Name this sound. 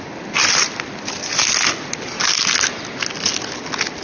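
footsteps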